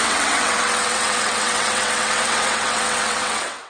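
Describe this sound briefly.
Electric power drill running steadily at a constant pitch.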